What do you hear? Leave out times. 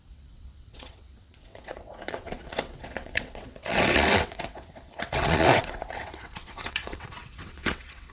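Small plastic containers being handled, opened and tipped out by hand.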